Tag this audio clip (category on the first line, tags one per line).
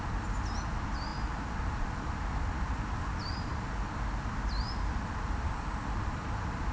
Soundscapes > Nature
nature
phenological-recording
alice-holt-forest
soundscape
field-recording